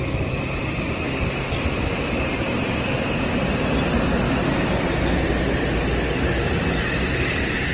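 Metro-North M8 electric multiple-unit train rolling slowly past the platform: a steady running sound with a faint high whine over it.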